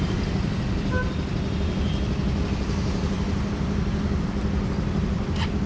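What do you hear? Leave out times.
Hero XPulse 200's single-cylinder engine idling steadily close by, with an even, unchanging hum.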